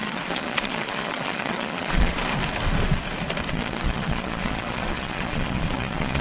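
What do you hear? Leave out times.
Steady rain falling on an RV's roof, with thunder rumbling.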